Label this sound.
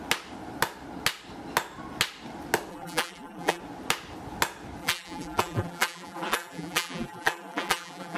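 forging hammer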